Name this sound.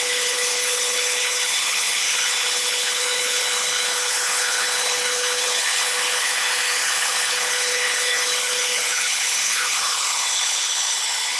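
router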